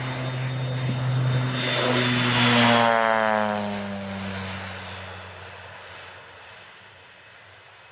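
Agricultural crop-spraying plane flying low past: its propeller engine grows louder to a peak about two and a half seconds in, drops in pitch as it goes by, then fades away.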